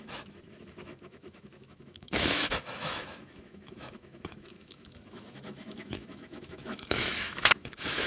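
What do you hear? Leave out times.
Heavy, ragged breathing.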